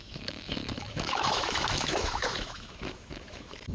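Shallow water splashing and sloshing for about a second and a half, starting about a second in, as a bass is released by hand and kicks away from the bank.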